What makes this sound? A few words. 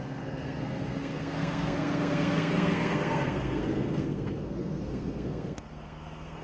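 vehicle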